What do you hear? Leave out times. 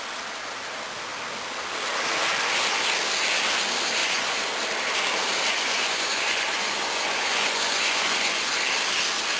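OO gauge model train, a Hornby Class 60 diesel pulling coaches, running on its track.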